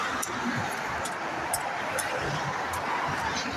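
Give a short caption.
Traffic noise from cars passing on the road, with a few sharp clicks typical of a machete striking a green coconut.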